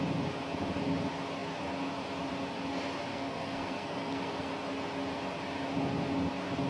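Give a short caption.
Steady mechanical hum with several fixed tones, heard underwater through the camera, over an uneven low rumble of water movement.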